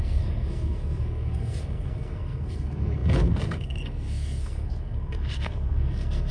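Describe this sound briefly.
Heavy road vehicle's engine running with a steady low rumble.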